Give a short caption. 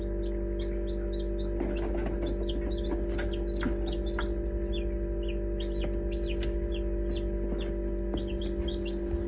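Newly hatched chicks peeping.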